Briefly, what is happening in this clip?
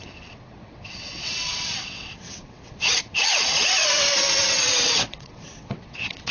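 A 12 V cordless drill-driver drives wood screws into the plywood side of a loom frame.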